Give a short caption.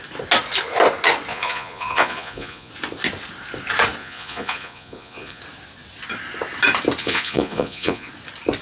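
Eating sounds at a meal.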